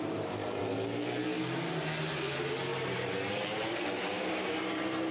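A MotoGP racing motorcycle's four-cylinder engine at high revs; its pitch dips near the start, then climbs steadily as the bike accelerates.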